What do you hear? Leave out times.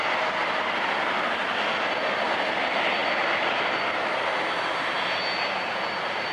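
Jet airliner engines running as a twin-engine airliner touches down and rolls out on the runway: a steady rushing noise with a thin high whine.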